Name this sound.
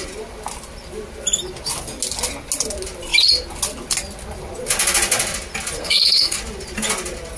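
canary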